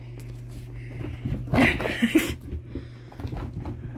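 A freshly bathed dog romping about on carpet, with a few short, noisy scuffling bursts about two seconds in. A steady low hum runs underneath.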